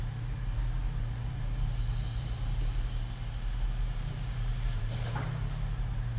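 Diesel multiple unit's underfloor engines running with a steady low drone.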